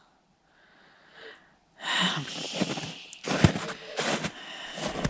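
Footsteps of rubber boots walking on patchy, melting snow, starting about two seconds in after near silence, with several separate steps.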